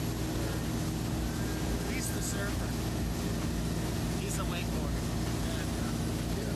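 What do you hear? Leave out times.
Motorboat engine running steadily under way while towing, with men talking and laughing close by over it.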